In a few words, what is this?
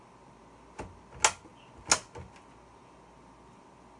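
handling clicks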